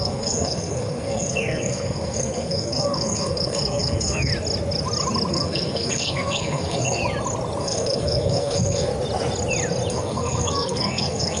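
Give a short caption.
Outdoor forest ambience: insects chirping in a fast, even pulse over a steady high-pitched whine, with scattered short bird chirps.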